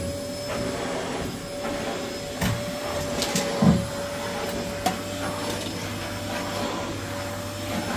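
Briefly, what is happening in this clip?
Canister vacuum cleaner running steadily with a constant hum, with a couple of knocks.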